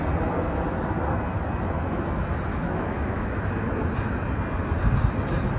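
Steady low outdoor background rumble with no clear source standing out, and a couple of faint taps in the second half.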